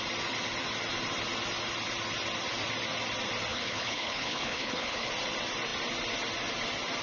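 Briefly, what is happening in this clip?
Band sawmill running with its blade cutting lengthwise through a squared log of African acacia: a steady, even machine noise with a strong high-pitched band that does not change.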